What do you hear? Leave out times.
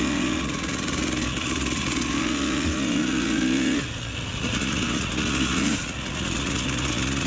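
KTM dirt bike engine running on an off-road trail.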